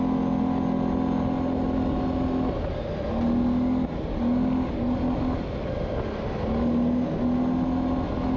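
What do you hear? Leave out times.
Linhai 500 ProMax ATV's single-cylinder engine under way.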